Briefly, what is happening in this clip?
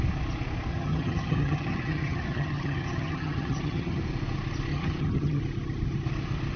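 Diesel-electric locomotive working as it hauls a long container freight train at low speed: a steady, low engine rumble.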